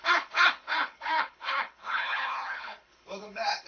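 A person's drawn-out laugh: a run of rhythmic 'ha' pulses about three a second that slow down, then one long held 'haaa' about two seconds in, followed by a short burst of voice near the end.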